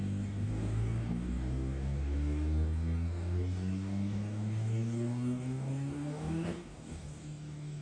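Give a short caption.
Turbocharged, Honda K20-swapped Mazda RX-7 engine on a chassis dyno, heard from inside the cabin.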